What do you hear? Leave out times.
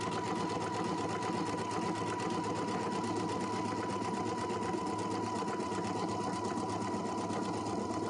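Husqvarna Viking Epic 95Q computerized sewing machine stitching continuously at a steady speed, sewing out a programmed repeating decorative stitch pattern: rapid, even needle strokes over a steady high motor hum.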